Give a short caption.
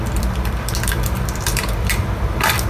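Irregular sharp clicks and taps of a chef's knife cutting through a foil-wrapped block onto a wooden chopping board, mixed with the crinkle of the foil as the block is handled.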